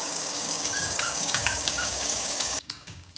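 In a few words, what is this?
shower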